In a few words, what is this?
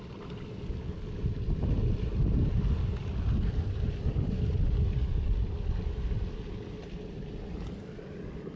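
wind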